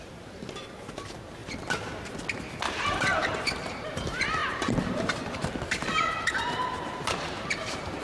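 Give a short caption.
Badminton rally in an arena: sharp racket strikes on the shuttlecock and short squeaks of shoes on the court floor.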